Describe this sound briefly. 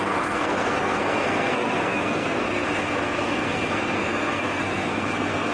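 Colchester metal lathe running under power while turning a shaft between centres on a final finishing pass, a steady machine hum with gear whine.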